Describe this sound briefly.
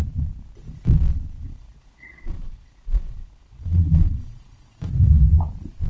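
Soft tabletop handling noises from a brush mixing acrylic paint on a plastic palette.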